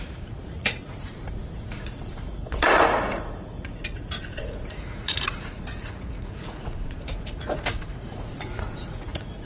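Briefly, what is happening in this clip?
Cutlery and dishes clinking at a dinner table: scattered light clicks and clinks.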